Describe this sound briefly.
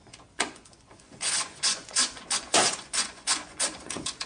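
Small hand wrench ratcheting on a bolt as it is loosened.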